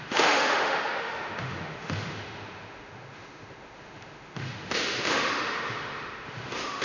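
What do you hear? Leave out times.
Squash ball being hit back and forth.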